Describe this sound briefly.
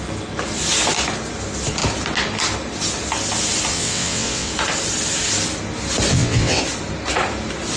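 Clusters of light clicks and knocks from hands handling things at a kitchen counter.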